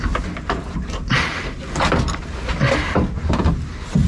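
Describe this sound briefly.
Metal parts of an AMF 82-30 pinsetter's pit scraping, rubbing and knocking as they are forced into place by hand.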